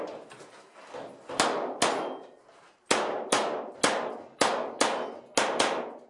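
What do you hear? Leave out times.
A 9mm Glock 17 pistol fired in rapid pairs and short strings, about twenty shots with short pauses between groups, each shot ringing off briefly.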